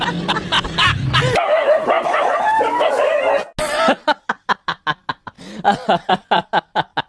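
A dog yelping and whining in wavering high cries, then a fast, even run of short yelps, about four or five a second.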